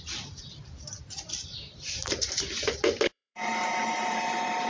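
Light rustling, then a quick run of sharp clicks and knocks against an aluminium cooking pot while salt is added to the taro, loudest about three seconds in. After a brief cut, a steady hiss with faint steady tones.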